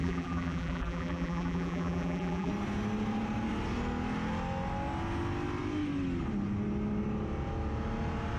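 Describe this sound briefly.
BMW N52 3.0-litre straight-six accelerating hard.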